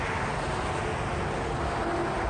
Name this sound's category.
Sound effects > Vehicles